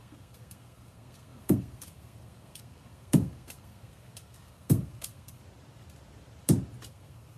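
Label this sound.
lacrosse ball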